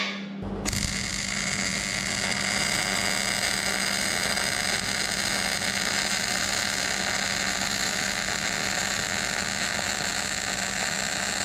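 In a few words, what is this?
MIG welder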